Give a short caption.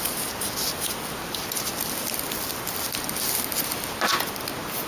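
Scattered light clicks and taps of hands handling a small ribbon bow and a modelled clay figurine on a table, at irregular intervals.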